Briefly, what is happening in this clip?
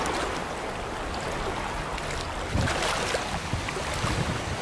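Water washing and splashing from a large container ship's bow wave, in uneven surges, with gusty wind on the microphone.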